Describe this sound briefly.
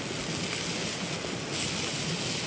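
A river flowing, a steady rushing water noise.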